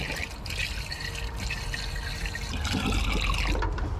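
Water poured from a galvanized bucket into a tractor's radiator filler neck, a steady trickling splash as the cooling system is topped up, stopping near the end as the bucket empties.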